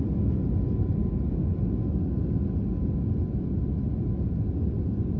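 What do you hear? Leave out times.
Steady low rumble of a moving vehicle.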